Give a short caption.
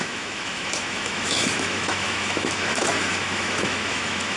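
Axe chopping firewood.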